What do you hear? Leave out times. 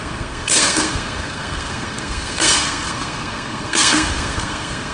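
Paintball marker shots.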